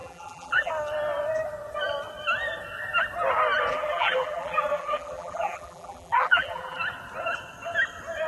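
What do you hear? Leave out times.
A pack of young beagles baying as they run a rabbit's trail, many voices overlapping in a continuous chorus.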